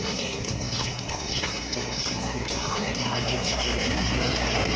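Close chewing and crunching on cucumber, with small crisp clicks. About three and a half seconds in a low rumble rises, and insects start chirping in a rapid, even pulse.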